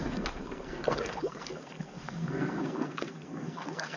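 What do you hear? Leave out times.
Double-bladed kayak paddle stroking through calm water beside an inflatable kayak: irregular splashes, drips and small knocks.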